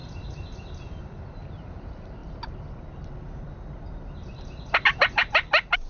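A wild turkey tom gobbles once about five seconds in: one fast rolling burst of about seven notes lasting about a second. Under it runs a steady low rumble.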